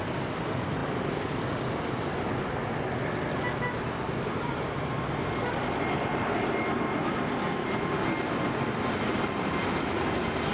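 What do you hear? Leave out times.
Airbus A350's Rolls-Royce Trent XWB jet engines at take-off thrust as the airliner lifts off and climbs overhead: a steady, loud rushing noise with faint whining tones that slide slowly down in pitch as it passes.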